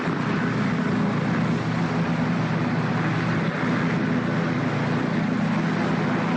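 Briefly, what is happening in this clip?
AgustaWestland AW169 twin-turbine helicopter hovering low, its rotor and turbines running loud and steady.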